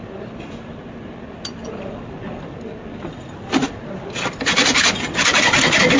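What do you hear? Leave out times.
Hand filing on a steel bracket held in a bench vise: quiet apart from a couple of light knocks.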